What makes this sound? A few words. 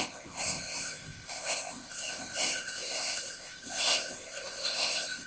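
plastic bag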